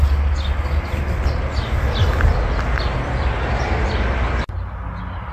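Small birds chirping in short, repeated falling notes over a steady low rumble of wind on the microphone. The sound changes abruptly about four and a half seconds in, where the chirping stops and only the rumble goes on.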